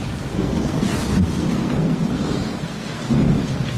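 Steady rain with a low rumble of thunder, a storm ambience without speech.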